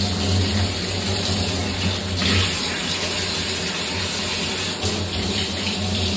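Steady noise of running water, with a low hum underneath.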